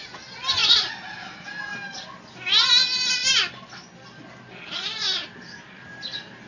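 A cat yowling in distress while a dog bites it: three cries, a short one about half a second in, a longer one with a wavering pitch around two and a half seconds in that is the loudest, and a third about four and a half seconds in.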